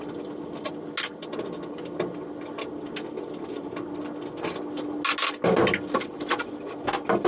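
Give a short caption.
Metal clinks and clanks of a steel trimmer rack being unbolted and taken down off a trailer's plywood wall.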